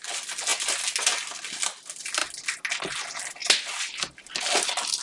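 Trading-card pack wrappers and cards being handled, crinkling and rustling with quick irregular crackles.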